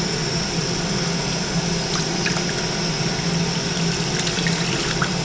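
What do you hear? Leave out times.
Bathroom sink faucet running a thin stream into the basin.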